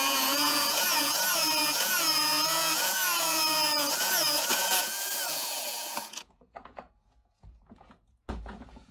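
Old corded electric drill in a drill stand boring a 25 mm hole through a 40 mm chipboard worktop: the motor's pitch sags and recovers again and again as the bit bites under feed pressure. It cuts off about six seconds in, followed by a few faint knocks.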